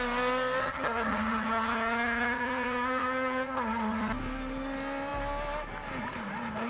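Naturally aspirated 1.6-litre four-cylinder engine of a Honda Civic EG hill-climb race car running hard at high revs. Its pitch climbs steadily, then drops back and climbs again, once about a second in and again about three and a half seconds in.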